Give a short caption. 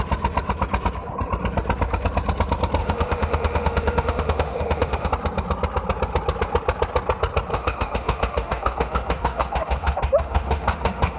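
Old Eicher tractor's diesel engine running hard under load, an even, fast thumping beat of firing strokes while the tractor spins in the dirt.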